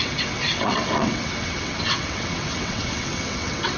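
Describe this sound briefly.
Sliced carrots, onions and chocho sizzling in oil in a frying pan on a gas burner, stirred and tossed with a metal fork that scrapes and clinks against the pan now and then.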